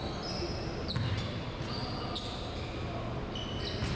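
Basketballs bouncing on a hardwood court in a large, echoing gym, several thuds over a few seconds, with short high sneaker squeaks on the floor.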